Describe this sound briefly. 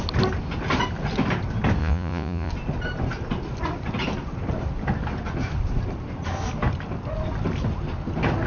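Spinning reel being cast and cranked: irregular clicks and ticks from the reel and line over a steady low rumble.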